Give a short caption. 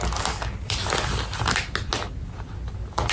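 Thin plastic sheet crinkling faintly as hands smooth it over a glass block to press out trapped air, with scattered soft ticks.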